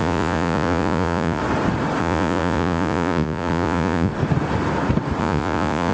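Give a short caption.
Steady road noise inside a moving car at highway speed: tyre rumble, engine and wind rushing without a break.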